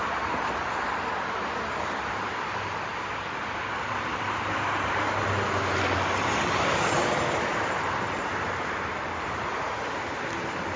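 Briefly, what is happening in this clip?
Airbus A380's four jet engines at takeoff thrust during the takeoff roll.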